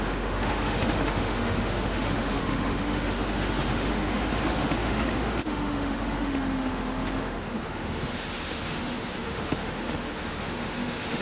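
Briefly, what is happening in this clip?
Wheeled loader's engine running under load as the machine drives over crushed stone.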